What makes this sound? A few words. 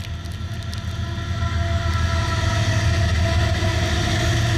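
diesel locomotive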